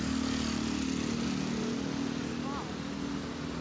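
A motorcycle engine running steadily close by in street traffic, easing off slightly toward the end.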